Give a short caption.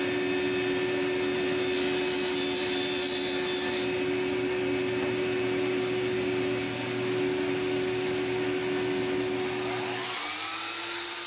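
Table saw running steadily while a thin oak strip is ripped through it in several passes, the blade rasping through the wood each time.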